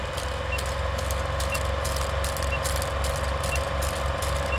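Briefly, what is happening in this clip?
Vintage film projector running.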